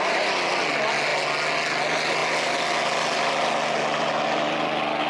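Unlimited racing hydroplane engine running on the river: a loud, steady drone whose pitch drops slightly about half a second in.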